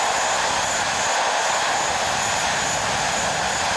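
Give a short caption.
The Rolls-Royce Avon turbojet of a BAC Lightning F.6 running steadily on the ground, with only one of the jet's two engines lit and no afterburner.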